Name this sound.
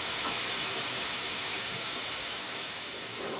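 hiss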